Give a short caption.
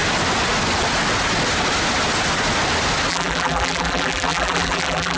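Heavy hail pelting a swimming pool and the paving around it: a very loud, unbroken hiss of countless impacts.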